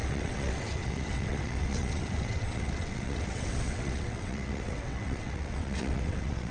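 Subway train moving slowly on yard tracks: a steady low rumble with a faint high whine.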